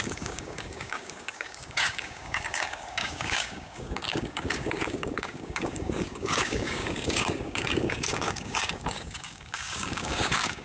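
Inline skate wheels rolling on asphalt, with many sharp, irregular clacks of hockey sticks striking a puck as it is stickhandled, passed and shot.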